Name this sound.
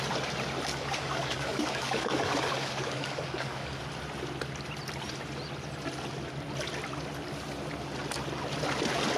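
waves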